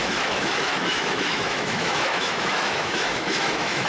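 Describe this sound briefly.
Freight train of open hopper wagons rolling steadily past close by, its wheels clicking rhythmically over the rail joints.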